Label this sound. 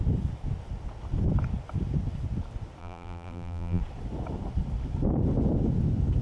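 wind noise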